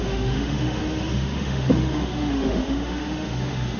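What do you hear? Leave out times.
A motor vehicle's engine running steadily under a loud rushing noise, its pitch rising and falling as the revs change.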